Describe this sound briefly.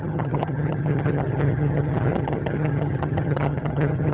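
Old Yamaha Vega underbone motorcycle's single-cylinder four-stroke engine running steadily as it rides over a rough dirt and stone track, with frequent clatters and knocks as the bike jolts over bumps.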